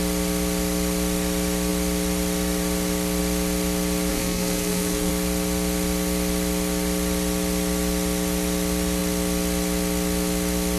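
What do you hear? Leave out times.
Steady electrical hum on the audio feed: a constant buzz of several fixed tones over a faint hiss, unchanging throughout.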